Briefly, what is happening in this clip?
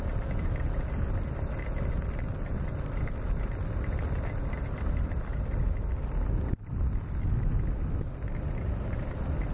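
Yamaha XTZ 250 single-cylinder motorcycle engine running steadily at cruising speed, mixed with the rushing noise of riding a wet road in rain.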